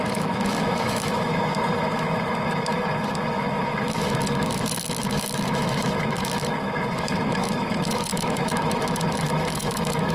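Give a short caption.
Steady rattling and road rumble of a bicycle being ridden, picked up by the action camera filming the ride, with scattered clicks and knocks.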